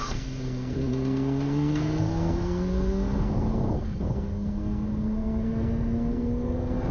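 2007 Honda CBR600RR inline-four engine accelerating hard under load, its pitch climbing steadily. There is a short break about four seconds in, and the pitch drops near the end as it shifts up.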